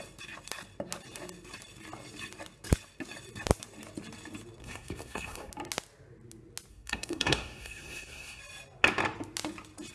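Fennel seeds dry-roasting in a steel pan, stirred with a spatula: irregular scraping and clicking of the spatula on the pan with the seeds rustling, two sharper knocks about two and a half and three and a half seconds in, and louder scraping near the end.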